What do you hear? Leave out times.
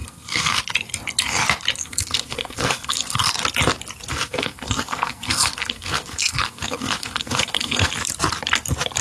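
Close-miked chewing of raw mullet gizzard dressed in sesame oil.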